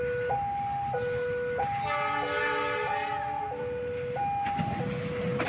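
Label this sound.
level crossing alarm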